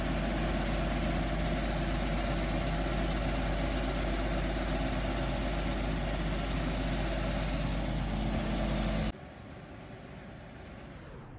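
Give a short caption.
Klöckner KS 3012 vibrating screening machine running under load, with silicon carbide rattling across its wire-mesh screen deck: a loud, steady mechanical drone with a strong low hum.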